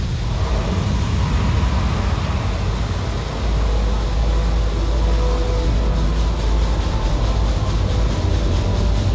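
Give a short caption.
Recorded sound of a Saturn V rocket launch played over a show's loudspeakers.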